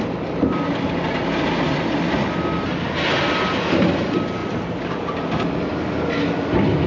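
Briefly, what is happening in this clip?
Heavy diesel loaders and excavators running in a scrap yard, with scattered loud clanks and crashes of scrap metal.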